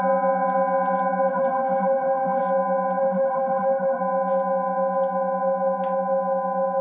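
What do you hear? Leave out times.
Singing bowls ringing on after being struck, several overlapping sustained tones with a slow wavering beat, fading gently. A few faint clicks sound over them.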